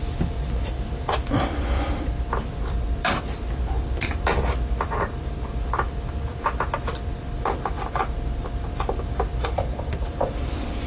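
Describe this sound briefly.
Scattered small clicks and scrapes from a screwdriver working the speed-adjustment screw of a Technics SL-5 turntable as it spins, over a faint steady hum.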